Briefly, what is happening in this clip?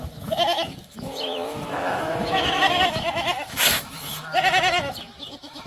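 A flock of sheep bleating, with many wavering calls, some overlapping, from several animals in turn.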